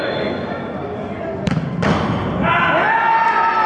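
An indoor soccer penalty kick: a sharp thud of the ball being struck, then a second impact about a third of a second later as the ball reaches the goal end. Voices of people in the hall rise soon after.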